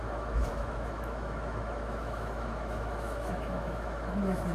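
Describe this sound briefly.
Steady room hum with a few light clicks and clinks of blood-draw equipment being handled.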